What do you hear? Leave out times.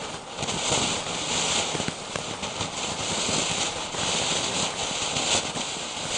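Nico glitter-rain ground fountain spraying sparks.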